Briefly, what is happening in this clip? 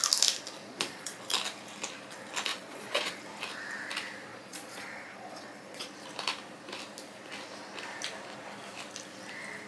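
Close-miked eating by hand: chewing, biting into a curried chicken piece, and wet smacks and squishes of rice and curry kneaded between the fingers. The clicks and smacks come at irregular intervals.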